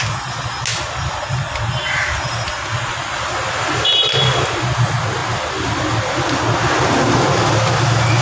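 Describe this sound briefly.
Sharp plastic clicks and snaps, a dozen or so at irregular intervals, as a smartphone's back cover is worked off by hand and its clips snap loose, over a low steady hum.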